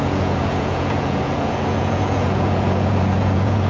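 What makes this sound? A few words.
machine hum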